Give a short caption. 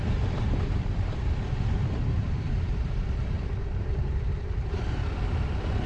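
Husqvarna Norden 901's parallel-twin engine pulling away and accelerating.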